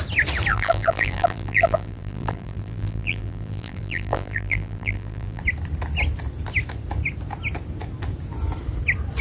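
Natal spurfowl feeding: short, falling call notes repeated every half second or so. Sharp pecking taps come thickest in the first couple of seconds and again near the end. The whole is quiet.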